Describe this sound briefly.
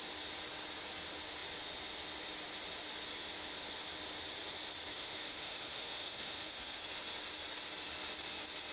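A steady high-pitched hiss runs unbroken, with a faint low hum beneath it.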